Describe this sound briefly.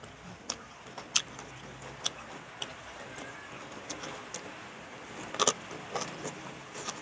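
Close-up eating sounds: noodle salad being chewed and slurped, with irregular sharp mouth clicks and smacks.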